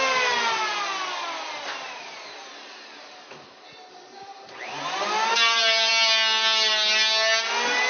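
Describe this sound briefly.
Corded handheld power tool working the wooden window trim in three runs. Each run starts suddenly and holds a steady whine whose pitch wavers as the tool bears on the wood. The first two wind down with falling pitch before the tool starts again.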